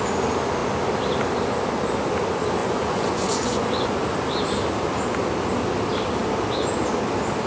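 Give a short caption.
A honey bee colony humming steadily from an open hive box as its frames are worked, with faint short high chirps scattered over the hum.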